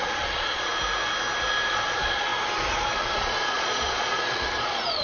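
Eufy HomeVac S11 Reach cordless stick vacuum running steadily, a rush of air with a high motor whine. About four and a half seconds in it is switched off and the motor spins down with a falling whine.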